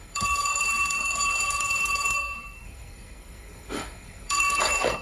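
Landline telephone ringing twice: a steady ring of about two seconds, then a second ring cut short after under a second as the call is answered.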